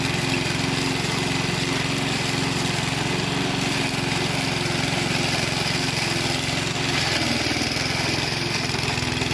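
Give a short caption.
Small lawnmower engine running steadily, with sand poured into its crankcase oil.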